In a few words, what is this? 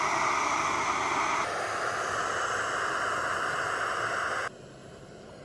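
camping stove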